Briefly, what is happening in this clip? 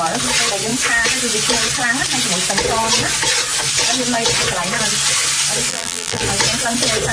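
Prawns frying in hot oil in a metal wok, sizzling steadily, while a spatula stirs them and repeatedly scrapes and clicks against the pan.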